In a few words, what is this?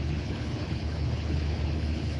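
background noise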